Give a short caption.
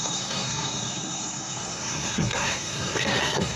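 A crappie being landed in a fishing boat: splashing and handling noise.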